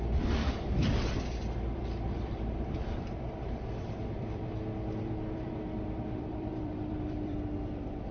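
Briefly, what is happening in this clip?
Inside a Scania OmniCity bus: steady engine and road rumble.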